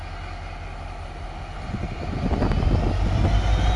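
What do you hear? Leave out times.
WDP-4B diesel locomotive's 16-cylinder two-stroke engine working hard on the climb, with a high whine over its rumble. It grows louder as it approaches and passes close.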